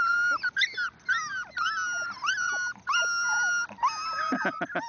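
Labrador retriever puppies whining for attention: a run of about seven high-pitched whines, each under a second, that rise, hold steady and then drop away. Near the end comes a quick string of shorter, lower yelps.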